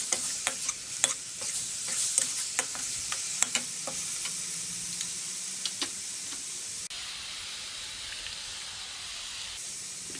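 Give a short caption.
Minced meat and chillies sizzling in a hot metal wok.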